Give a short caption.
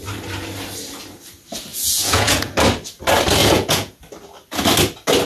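Plastic wash basins knocking and clattering as they are put away in a bedside cabinet, with the cabinet thudding shut: a run of separate knocks and thuds.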